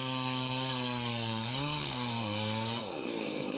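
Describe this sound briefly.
Stihl MS 440 two-stroke chainsaw at full throttle cutting into a durian tree trunk, its engine pitch dipping and recovering several times as the chain bites into the wood.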